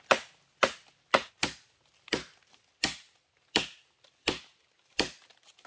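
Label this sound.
wood chopping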